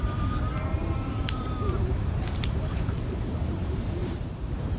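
Insects droning: a steady, high-pitched buzz. A single faint sharp click comes about one and a half seconds in.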